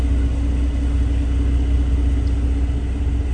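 A steady low rumble with a constant hum.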